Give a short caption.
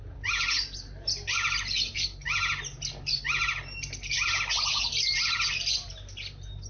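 A flock of small aviary parrots chattering and squawking nonstop, a rapid, overlapping run of short high-pitched calls with hardly a gap.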